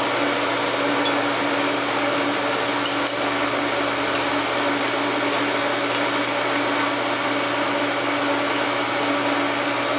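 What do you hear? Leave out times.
AC TIG arc from an HTP Invertig 221 welding aluminium, buzzing steadily.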